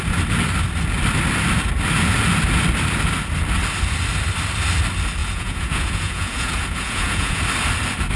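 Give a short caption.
Wind buffeting the camera's microphone: a dense low rumble that swells and eases with the gusts.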